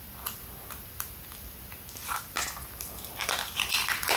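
Thin clear plastic lure packaging crinkling and tearing as it is pulled open by hand: a few faint clicks at first, then a quick run of sharp crackles in the second half.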